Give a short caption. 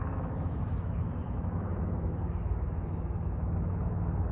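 Steady low outdoor rumble of background noise.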